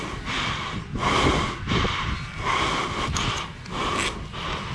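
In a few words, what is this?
seal breathing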